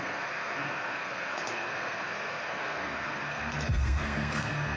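Computer mouse clicking about four times, each a quick pair of ticks as the button is pressed and released, over a steady faint hiss.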